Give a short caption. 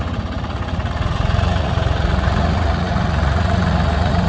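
Turbo-diesel engine of a Gold Power 260 4x4 tractor running under load as it pulls a rear-mounted trencher through soil.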